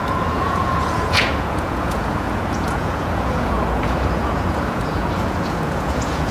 Park Vladimira Nazora, Rijeka, Croatia - Dog